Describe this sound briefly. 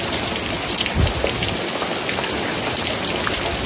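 Steady rain during a thunderstorm, with many individual drops ticking close by over an even hiss.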